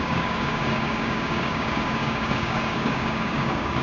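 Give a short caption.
Fire-fighting tanker truck's engine running steadily, a low drone with a steady hiss over it.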